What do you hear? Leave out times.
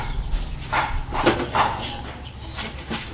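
Chickens clucking in short scattered calls, with a few light knocks and clicks between them.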